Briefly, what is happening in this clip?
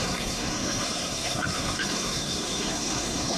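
Background noise on a crowded river ferry deck.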